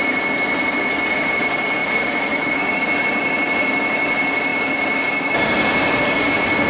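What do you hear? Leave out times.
CNC horizontal boring mill drilling with a 65 mm carbide-insert drill: steady cutting noise with a high, even spindle whine.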